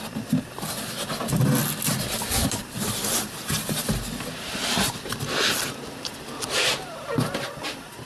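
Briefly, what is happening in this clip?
Cardboard flaps of a computer box being opened and handled: quiet scattered rustling and light knocks, with a few short low sounds from the cat inside.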